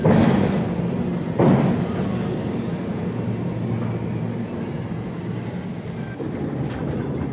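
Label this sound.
tram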